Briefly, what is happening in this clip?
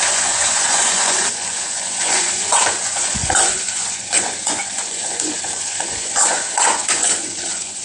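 Grated carrots simmering in milk and ghee in a steel pan give a steady sizzling hiss.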